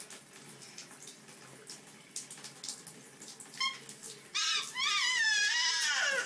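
Water running into a bathtub as a steady hiss, with a baby's high-pitched squeal: a brief squeak about three and a half seconds in, then a long, loud, wavering squeal that falls in pitch at the end.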